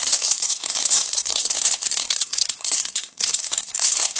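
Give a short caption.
Plastic wrapping crinkling and tearing as a box of trading cards is opened, in stops and starts.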